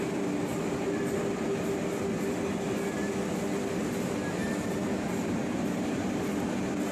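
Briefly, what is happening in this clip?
Steady drone of running CNC router machines and general hall noise, with two steady hums and faint high ticks every so often.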